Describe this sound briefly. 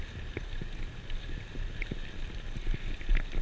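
Mountain bike rolling over a packed dirt forest track: steady low tyre rumble with many small clicks and rattles from the bike.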